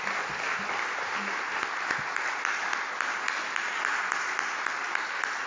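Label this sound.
applause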